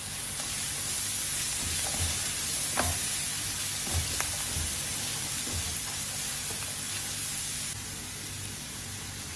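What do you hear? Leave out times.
Diced capsicum, carrot and sweet corn sizzling steadily as they fry in oil in a frying pan.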